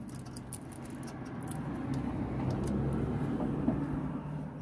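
A passing vehicle rumbling, swelling to its loudest about three seconds in and then fading, over a low steady hum. A few faint metallic clicks near the start come from hands working at the clutch return spring.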